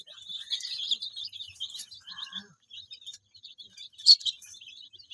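A flock of desi baby chicks peeping continuously in many short, high cheeps, with one sharp click about four seconds in.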